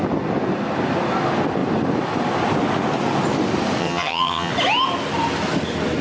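Motorcade vehicles and police motorcycles passing, a steady rush of engine and tyre noise with wind on the microphone. About three and a half seconds in, two short rising siren whoops sound half a second apart, and a third follows near the end.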